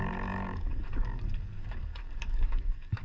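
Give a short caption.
Underwater sound picked up by an action camera in its waterproof housing during a dive: a steady low rumble of moving water, broken by a few short muffled hums.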